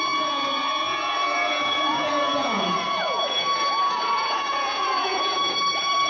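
Handheld air horn blown in one long steady blast, with people whooping and shrieking over it in celebration.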